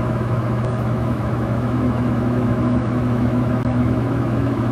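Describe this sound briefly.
Steady low hum.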